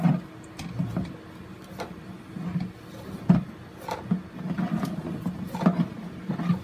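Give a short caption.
Handling noise from mounting a staghorn fern: a plastic mounting board knocks and clicks against a plastic tub, and gloved hands rustle over a sphagnum moss ball.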